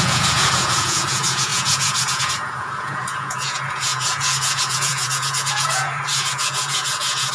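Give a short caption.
Sanding of a scooter's body panel: continuous rough rubbing with a few brief breaks, over a steady low hum.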